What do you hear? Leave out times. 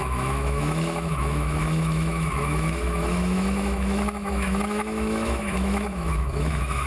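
Nissan 240SX's turbocharged SR20DET four-cylinder, heard from inside the cabin, revving up and down again and again through a drift run, with the tyres squealing underneath.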